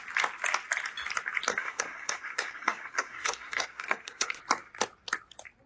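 Audience applauding, a dense patter of many hands clapping that thins and dies away near the end.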